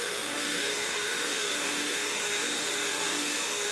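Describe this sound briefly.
Makita 18V brushless sub-compact 3/8-inch impact wrench on its high setting, hammering steadily under heavy load as it winds a scissor jack's screw to raise a truck.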